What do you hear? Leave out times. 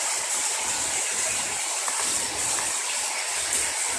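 Heavy rain pouring down onto a paved yard, a steady, even hiss of downpour.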